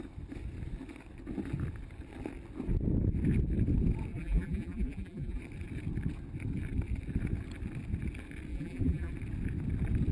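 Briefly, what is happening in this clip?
Wind rushing over the microphone and rumble from a bicycle ridden over a rough, snowy trail, with a few sharp knocks from the bike.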